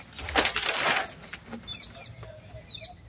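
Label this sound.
newspaper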